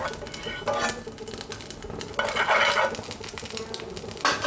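Steel spoon scraping and swirling around a nonstick frying pan, spreading oil over the pan, with small clinks of metal on the pan and a louder scrape near the end.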